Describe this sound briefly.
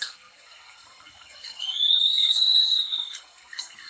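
Hand trowel scraping and tapping on a wall as putty is spread and smoothed, in short irregular strokes.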